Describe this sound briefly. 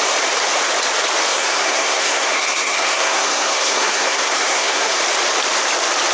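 Steady rush of a shallow mountain stream.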